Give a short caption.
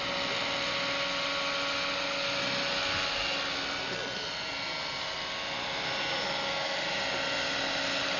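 Radio-controlled scale model SA-319B Alouette III helicopter in flight: a steady whine from its drive, mixed with rotor noise.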